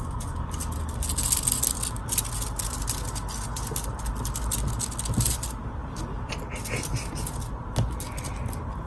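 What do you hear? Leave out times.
Two kittens scrabbling and tussling in a crocheted yarn basket while pawing at a feather wand toy: soft scratching and rustling of claws and paws on yarn and feathers.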